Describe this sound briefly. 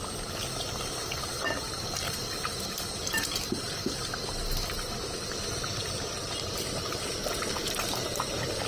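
Liquid bubbling steadily in a cooking pot of soup, with a few sharp clicks.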